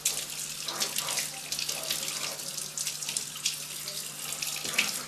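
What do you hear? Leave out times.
Water from a barber's handheld shower sprayer running over a customer's hair and splashing into a salon wash basin.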